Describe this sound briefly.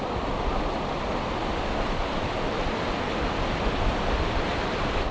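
Steady rush of flowing mountain river water.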